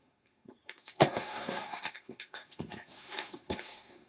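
A cardboard shipping box being opened by hand: a sharp tearing sound about a second in, then a few seconds of continuous rustling and scraping of cardboard and packing.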